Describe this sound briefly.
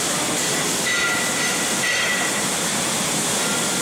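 Electric arc welding on a steel pipe joint: the arc's steady, loud crackling hiss.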